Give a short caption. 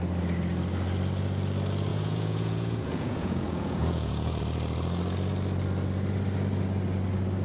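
A BVP-1 infantry fighting vehicle's UTD-20 six-cylinder diesel engine running steadily under way, heard from on top of the hull.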